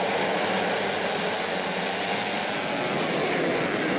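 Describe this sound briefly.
A full grid of small-displacement dirt bikes revving together as a dense engine din.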